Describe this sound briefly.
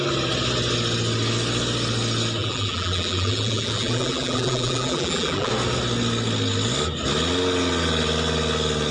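Off-road 4x4's engine running steadily in low gear.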